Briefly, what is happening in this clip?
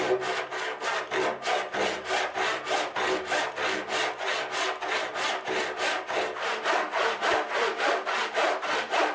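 Hand backsaw cutting through the wooden keel timber's leading edge.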